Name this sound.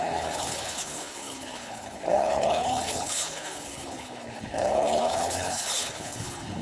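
brush cutter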